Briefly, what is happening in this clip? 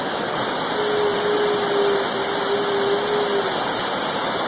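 Heavy hurricane rain falling in a steady, even hiss.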